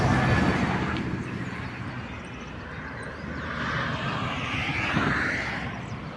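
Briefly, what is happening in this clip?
Highway traffic.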